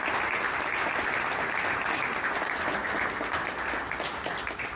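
Audience applauding, many hands clapping together, the clapping thinning out near the end.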